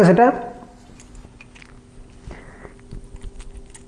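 A man's voice ends a word in the first half-second, then faint scattered clicks and a brief hiss over a steady low electrical hum.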